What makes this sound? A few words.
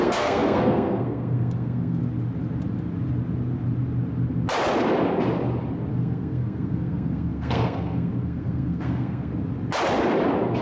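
pistol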